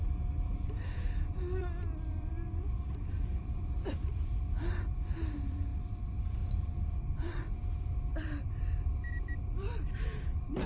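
A woman gasping and whimpering in ragged breaths, about one a second, with short strained vocal sounds between them, over a steady low rumble and a faint high hum.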